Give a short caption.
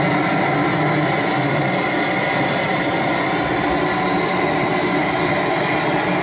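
Large antique Fairbanks-Morse single-cylinder diesel engine running steadily and loudly.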